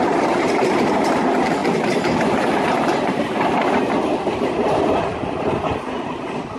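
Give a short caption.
Mumbai suburban electric local train passing close by, its wheels clattering over the track.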